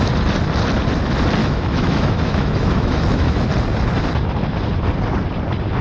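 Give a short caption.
Motorcycle riding at road speed: steady heavy wind noise on the rider's microphone over engine and road rumble.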